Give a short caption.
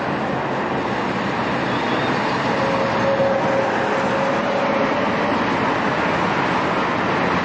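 Continuous road traffic noise from a busy multi-lane road, with the engines and tyres of cars and buses blending into a steady sound. A deeper engine hum from a heavier vehicle passing comes late on.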